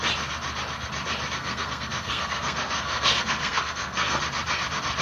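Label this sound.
rushing noise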